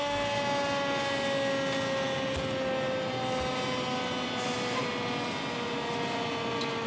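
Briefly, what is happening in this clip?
Fire truck sirens on arrival.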